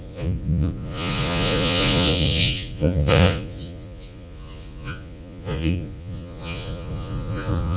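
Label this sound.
whetstone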